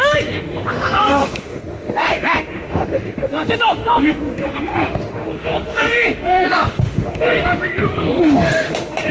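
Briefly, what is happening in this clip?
Players on a football pitch shouting and calling to each other, the words unclear.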